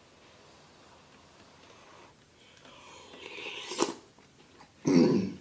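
A person noisily slurping a spoonful of hot fish egg soup from a wooden spoon, the slurp building over a second and ending with a sharp smack. A short, loud throaty burst, like a cough or a heavy exhale, comes near the end.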